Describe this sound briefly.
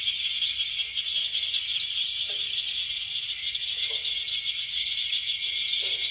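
Steady, high-pitched chorus of insects chirring, with a short lower call that drops in pitch sounding a few times.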